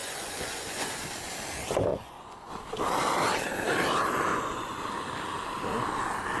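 Ground spinner firework: a sharp crack about two seconds in, then from about three seconds a steady hiss as it burns, loudest in its first half-second.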